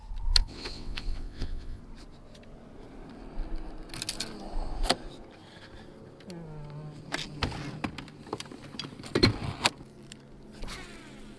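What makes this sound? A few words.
trolling motor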